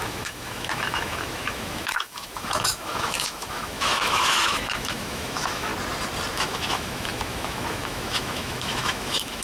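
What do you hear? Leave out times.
Paper and cardstock being handled on a tabletop: scattered small taps and clicks with short rustles and crinkles as pleated paper is folded and pressed, and tape is pulled from a roll and stuck down.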